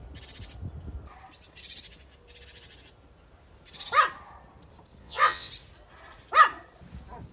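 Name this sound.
animal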